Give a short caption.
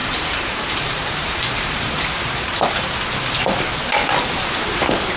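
Steady rain, a soft even hiss.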